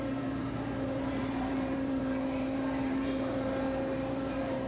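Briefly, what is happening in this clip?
Motion-simulator ride machinery running with a loud, steady drone that holds one pitch.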